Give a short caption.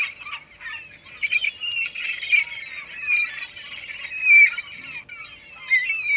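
Many birds calling over one another in a steady, busy chatter of short squawks and chirps.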